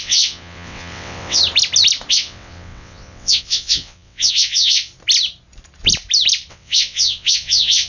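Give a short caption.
Bar-winged prinia (ciblek) singing.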